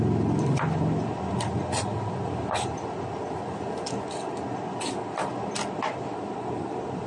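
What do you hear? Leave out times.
Kitchen knife cutting cooked ham on a bamboo cutting board: several sharp knocks of the blade on the board, irregularly spaced.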